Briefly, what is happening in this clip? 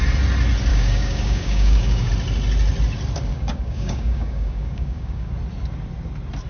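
Vehicle engine running at low speed, heard from inside the cabin while creeping forward in slow traffic, with a few short clicks and knocks.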